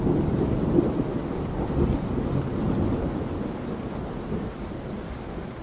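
Thunder rumbling over steady rain, the rumble fading slowly toward the end.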